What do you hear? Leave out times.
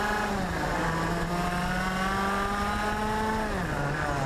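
IAME X30 125cc two-stroke single-cylinder kart engine at full throttle, heard onboard.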